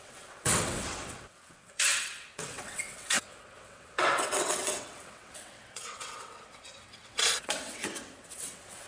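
A handful of separate metallic clanks and knocks as the steel door of a small electric heat-treating furnace is opened and shut and the blade is handled with tongs. The sharpest strikes come about one and a half and about four seconds in, each with a short ringing tail.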